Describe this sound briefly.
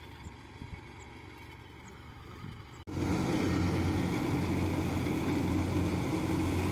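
Engines of a tracked rice-hauling cart and a rice combine harvester running steadily at work, a loud low hum.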